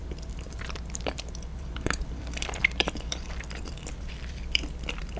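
Close-miked chewing of warm, soft fondant chocolat cake with a molten centre, with short wet mouth clicks and smacks, over a steady low hum.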